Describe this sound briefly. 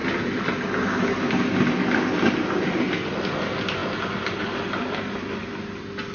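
Bachmann OO gauge Class 56XX model tank locomotive running through sidings: a steady electric motor hum.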